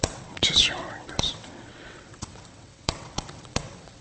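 Laptop keyboard keystrokes typing terminal commands: a handful of sharp, irregularly spaced clicks. A brief whispered mutter comes about half a second in.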